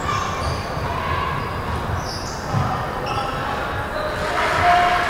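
Basketball bouncing on a hardwood gym floor in a large echoing hall, with a few short high-pitched sneaker squeaks from players moving on the court.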